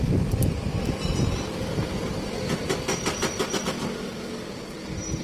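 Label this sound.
screwdriver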